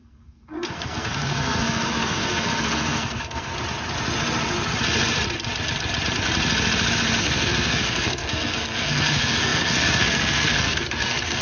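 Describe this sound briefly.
Robot-guided longarm quilting machine stitching steadily.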